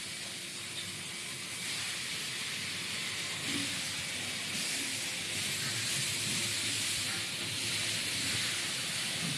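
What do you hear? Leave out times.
Steady hiss from pulp-molding forming and hot-press machines.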